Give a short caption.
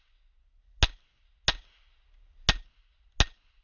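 Glock 43 9mm subcompact pistol firing a course of fire.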